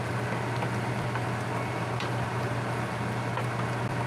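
Wooden spoon stirring chicken, glass noodles and cauliflower in a stainless steel skillet, with a few sharp clicks of the spoon against the pan, the loudest about halfway through, over a steady hiss of the saucy food cooking and a steady low hum.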